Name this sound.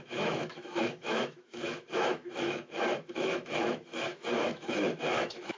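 hand saw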